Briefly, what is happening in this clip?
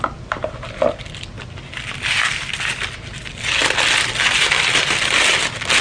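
A few light clicks and taps of a cardboard advent-calendar drawer being pulled open.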